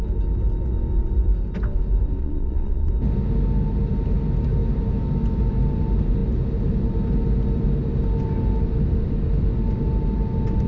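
Steady low rumble of an Airbus A321neo's cabin with the engines at taxi power, heard from a window seat. About three seconds in it becomes hissier, and a faint wavering whine comes and goes.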